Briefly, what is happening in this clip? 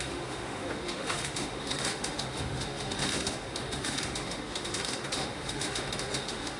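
An oven's mechanical timer dial clicking and ticking as it is turned and set, a rapid even train of small clicks, over a steady low hum.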